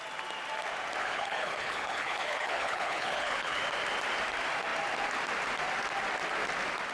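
Audience applauding in a concert hall: a dense, sustained clapping with individual claps standing out, growing a little louder about halfway through.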